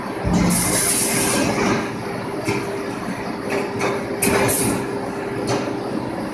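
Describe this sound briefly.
Factory machine noise at a fence mesh bending machine: a steady machine hum.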